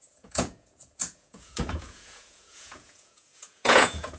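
A combination wrench working the bar nuts of a Husqvarna 365 chainsaw: three light metal clicks in the first two seconds. Near the end comes a much louder clatter as the wrench is put down on the workbench.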